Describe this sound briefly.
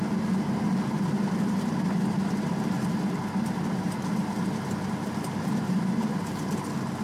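Cessna 172's piston engine and propeller running steadily at low power on the ground, heard from inside the cabin.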